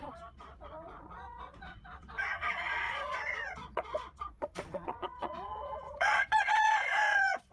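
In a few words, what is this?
rooster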